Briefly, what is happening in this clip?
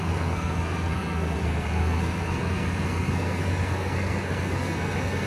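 Shantui bulldozer's diesel engine running steadily as it pushes a pile of sand.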